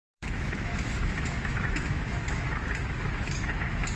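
A handheld camera being carried while walking through a shop: steady rumbling handling noise with faint scattered clicks and a low murmur behind. It starts abruptly after a half-second dropout.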